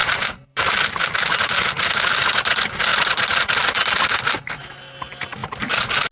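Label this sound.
typing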